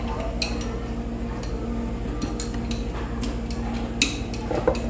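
Scattered light clicks and taps of hands putting mint leaves into a glass blender jar of lemon halves, over a steady low hum.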